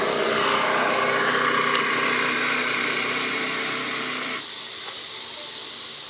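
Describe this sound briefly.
Outdoor ambience: a steady high hiss of insects.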